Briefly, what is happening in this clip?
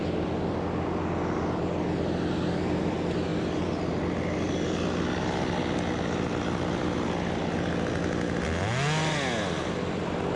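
Two-stroke chainsaw idling steadily.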